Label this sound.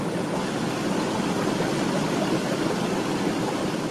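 running water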